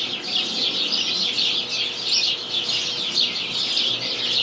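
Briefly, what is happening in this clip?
A flock of sparrows chirping together, many short overlapping chirps making one continuous chatter.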